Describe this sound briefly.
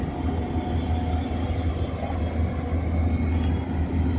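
Caterpillar tracked hydraulic excavator working in wet mud, its diesel engine running with a steady deep drone. A few faint knocks come through now and then.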